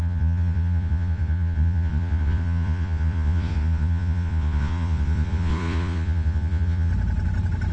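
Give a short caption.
ATV engine running steadily beneath the rider as a continuous low drone.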